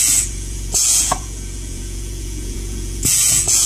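Benchtop pneumatic crimping press hissing in short bursts of air as it cycles to crimp the metal crimp ring of an LC fiber optic connector: once at the start, again about a second in, and twice in quick succession near the end.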